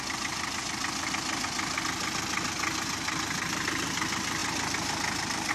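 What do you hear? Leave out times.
MTZ-52 tractor's four-cylinder diesel engine idling steadily.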